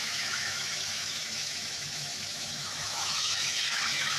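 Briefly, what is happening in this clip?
Fish frying in hot oil in a stainless-steel pot, sizzling steadily, with a fork turning the pieces.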